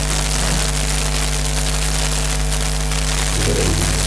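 Steady electrical hiss and mains hum in the recording, with a short faint murmur of a voice near the end.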